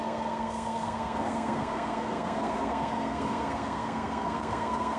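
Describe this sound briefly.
Kawasaki C151 MRT train running between stations, heard from inside the car: a steady hum under wheel-on-rail rumble.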